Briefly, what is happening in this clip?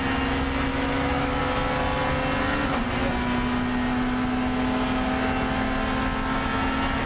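Race car engine heard from inside the cockpit, running hard on track.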